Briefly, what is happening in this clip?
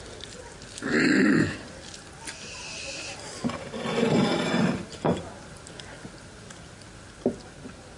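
Close-up eating sounds of a person chewing a mouthful of pulao with mouth and lip noises.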